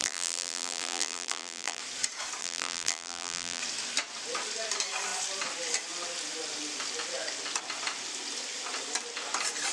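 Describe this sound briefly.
Spice paste frying in a steel kadai, sizzling steadily while a flat steel spatula stirs it, scraping and tapping against the pan in many short strokes throughout.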